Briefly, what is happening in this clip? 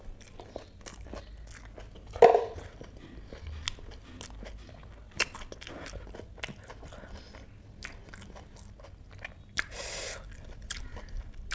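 A person biting into and chewing crisp panipuri shells: a run of sharp crunches with chewing in between.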